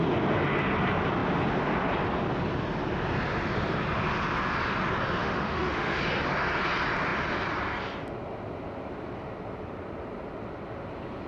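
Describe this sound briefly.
Boeing 737 jet engines at takeoff power, a loud jet roar building as the airliner rolls, lifts off and climbs past.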